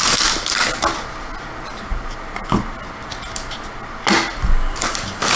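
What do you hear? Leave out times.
Gold foil wrappers of 2016-17 Panini Black Gold soccer card packs being torn open and crinkled in several bursts, with a couple of light knocks as cards and packs are set on the table.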